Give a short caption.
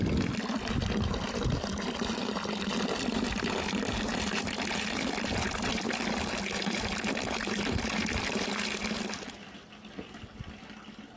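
Water running from the spout of a wooden log fountain and splashing into its log trough.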